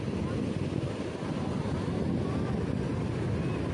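Wind buffeting the microphone over the wash of surf: a steady, low, rumbling noise.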